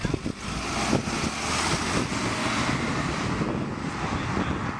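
Car engine and exhaust, loud and steady, as a modified car drives off and accelerates away.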